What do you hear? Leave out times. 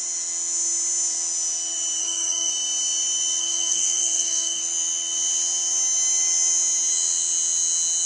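Blender motor with its field coils rewound for 12 volts, running with a steady high whine and humming tones.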